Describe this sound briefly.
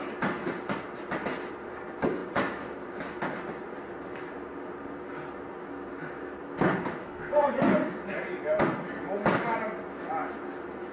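Padded foam sparring sticks striking each other in a bout.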